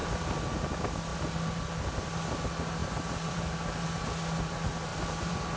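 A fishing boat's outboard motor running steadily at speed, a constant hum under the rush of wind and wake water.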